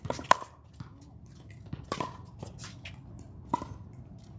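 Pickleball rally: sharp pocks of paddles striking the plastic ball, about four in four seconds, the loudest about half a second in.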